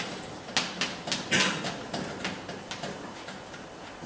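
Chalk on a blackboard as characters are written: a series of short taps and brief scratches, busiest between about one and two and a half seconds in.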